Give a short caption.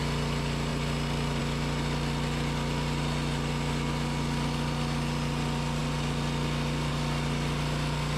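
Wood-Mizer LX55 band sawmill running steadily under load, its engine holding an even pitch as the band blade cuts lengthwise through a log.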